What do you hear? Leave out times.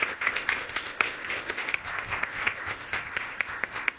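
An audience applauding, starting just after the opening and continuing throughout, with a few individual claps standing out loud and sharp above the rest.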